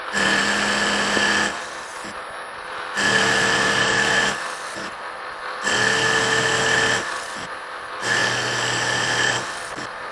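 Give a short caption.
Precision Matthews PM-1127 metal lathe turning down the oversized, not-yet-round outer edge of a large pallet mounted on its faceplate.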